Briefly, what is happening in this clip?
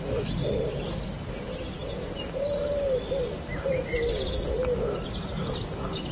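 Outdoor birdsong: small birds chirping and twittering, with a pigeon cooing over and over underneath.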